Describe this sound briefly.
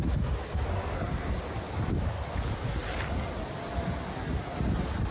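Crickets chirring steadily at night, a continuous high trill, over an uneven low rumble.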